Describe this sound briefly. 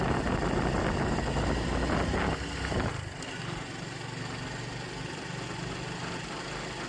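Motorcycle engine running steadily while riding.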